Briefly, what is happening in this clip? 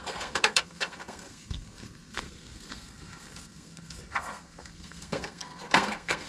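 Thin metal panels of a folding wood stove being dismantled and stacked by hand: irregular clinks, taps and clacks as the plates knock against each other and are set down.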